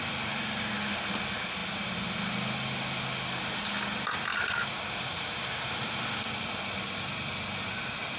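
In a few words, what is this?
background noise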